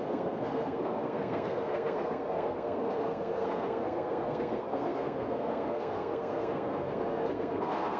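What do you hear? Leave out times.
Steady running noise of a train in motion.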